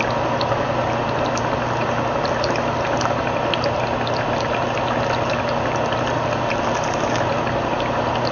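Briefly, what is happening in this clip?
Steady bubbling and gurgling of water from an HHO wet cell and its bubbler as they make oxyhydrogen gas, with the hiss of a small HHO torch flame playing on ice.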